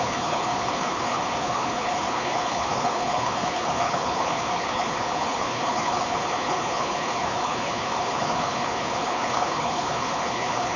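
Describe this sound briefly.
Shop vac running steadily together with the motor of a Shopsmith lathe spinning a graphite rod, a constant whooshing noise with a steady whine.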